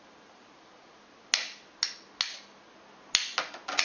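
Two Infinity Nado 5 spinning tops clashing in a plastic battle stadium: three sharp clacks about half a second apart, then a quick rattling flurry of hits near the end as one top is knocked up and tumbles.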